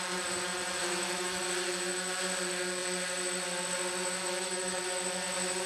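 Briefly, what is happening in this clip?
DJI hexacopter's six electric motors and propellers whining steadily while it hovers.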